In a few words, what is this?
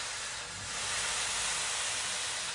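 quenching blade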